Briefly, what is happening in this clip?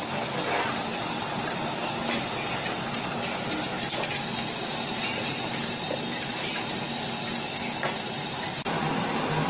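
Steady roar of a gas stove burner under a large aluminium pot of simmering meat curry, with a few sharp clinks of a metal ladle against the pot in the first part.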